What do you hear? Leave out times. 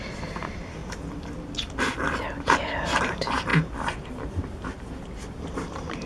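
Two-week-old Alapaha Blue Blood Bulldog puppies nursing from their mother: scattered suckling and smacking clicks.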